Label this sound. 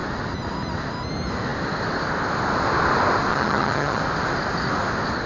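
wind noise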